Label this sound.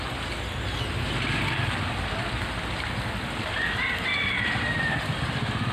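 rooster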